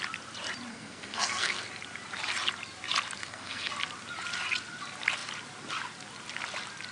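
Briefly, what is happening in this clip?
Hands squelching raw prawns through a thick, wet masala marinade in a clay pot, with many short wet clicks and smacks.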